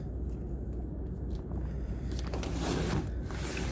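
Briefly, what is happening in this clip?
A cardboard firework cake box being handled and turned over, with rustling, scraping and a couple of sharp knocks, over a steady low hum.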